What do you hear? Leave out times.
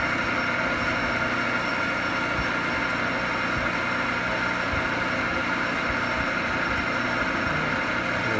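Grizzly G4003G gear-head lathe running at 600 RPM, a steady loud whine with several held tones, while a carbide tool takes a facing cut on a steel bar.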